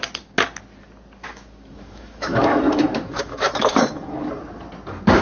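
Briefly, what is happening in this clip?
Kitchen handling sounds at the counter: scraping and rustling with a few sharp clicks.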